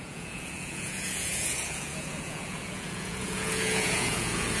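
Road traffic running along the bank, a steady rumble and hiss that grows louder as a vehicle approaches.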